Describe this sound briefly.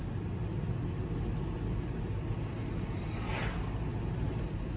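Road noise inside a moving car: a loud low rumble of tyres and engine, with a few vehicles whooshing past.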